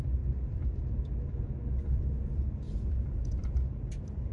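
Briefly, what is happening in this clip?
Engine and road noise inside a moving car's cabin: a steady low rumble, with scattered light clicks and rattles.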